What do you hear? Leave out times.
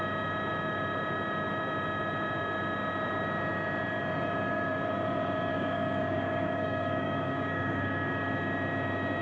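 Cabin noise of an Aérospatiale AS350B Squirrel helicopter in flight.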